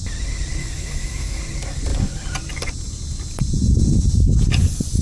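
Handling noise from a spinning rod and reel being raised and cast: one sharp click about two-thirds of the way in, then uneven low rumbling and knocks close to the microphone.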